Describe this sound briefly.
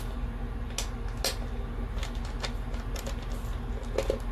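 Small scattered clicks and ticks of a precision screwdriver backing two screws out of a 3DR Solo drone's plastic battery tray, with light knocks of the plastic being handled.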